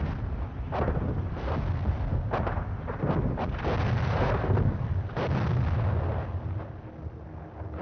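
A bombardment barrage of explosions: sudden blasts one after another, about a second apart, over a continuous low rumble, fading away near the end.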